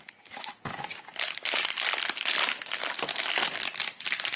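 Foil blind-box pouch crinkling as it is pulled out of its cardboard box and squeezed in the hands, loudest from about one and a half seconds in.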